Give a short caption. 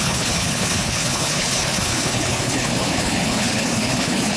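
A single-engine turbine helicopter, an Airbus AS350 Écureuil, running steadily on the ground at idle with its rotor turning.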